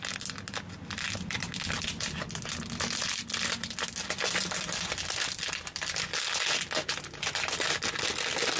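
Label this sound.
plastic bag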